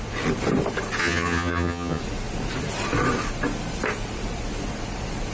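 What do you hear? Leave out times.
Light handling noises.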